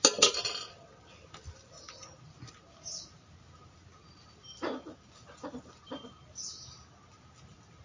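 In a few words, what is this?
spoon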